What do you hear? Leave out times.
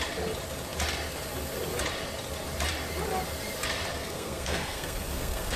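Small steam locomotive running at low speed, heard up close.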